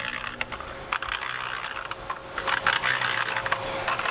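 Electric mini concrete mixer (Firman 120L) switched on with a click, then running: the motor hums with a steady whine that comes in about half a second in, and the drum turns over its load of water and cement with a dense clatter of small clicks and rattles.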